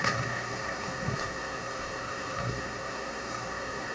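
Steady electrical mains hum from the public-address system, several steady tones at once. It opens with two sharp knocks a quarter-second apart.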